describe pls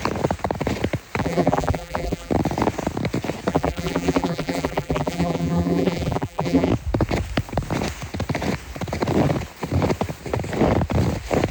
Sound effects > Human sounds and actions
Walking in the snow - two persons - 2026-01 Bilthoven HZA
Sound of two people walking through a thick layer of snow. iPhone 6 stereo recording.
footsteps, snow, walking, shoes, boots, walk